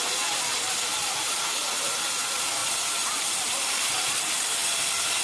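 Horizontal band sawmill running, its band saw making a steady, even hiss with no breaks.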